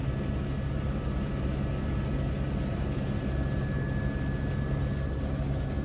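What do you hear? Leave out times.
Helicopter in flight, heard from inside the cabin: a steady engine and rotor drone with a thin, constant whine above it.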